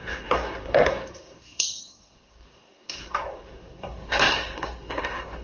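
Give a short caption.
Scissors snipping through the tape seal of a small cardboard box, a few sharp clicks, followed after a brief silence by the box being handled and opened, with cardboard rubbing and scraping in short bursts.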